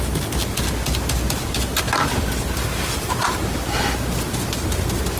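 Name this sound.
paintbrush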